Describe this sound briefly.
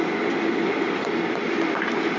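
Steady cabin noise inside a Boeing 737-800 rolling on the runway just after landing: an even hum of the engines and airflow.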